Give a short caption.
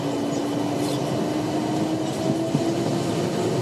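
Airliner cabin noise while taxiing after landing.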